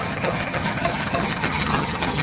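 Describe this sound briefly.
Antique engine running with a dense, rapid, steady clatter.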